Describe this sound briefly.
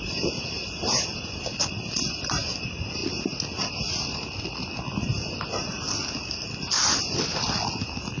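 Steady, shrill chorus of insects (crickets) droning without pause, with the scattered crunch and scuff of boot footsteps on a dirt and gravel trail.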